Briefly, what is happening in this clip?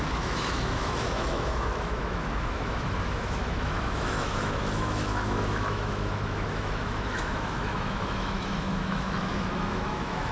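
City road traffic: a steady wash of car engines and tyre noise, with a low engine hum underneath.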